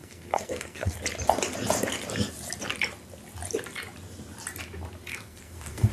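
Pit bull licking and mouthing at a piece of dog jelly close to the microphone: irregular small wet clicks and smacks, without chewing it up.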